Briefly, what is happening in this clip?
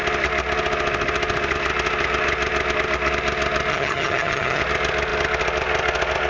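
2000 Arctic Cat ZL 600 EFI snowmobile's fuel-injected two-stroke twin idling steadily just after a cold start, its pitch wavering slightly.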